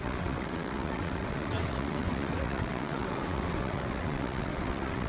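Steady outdoor background noise with a low rumble, typical of distant road traffic, after a brief dropout to silence just after the start.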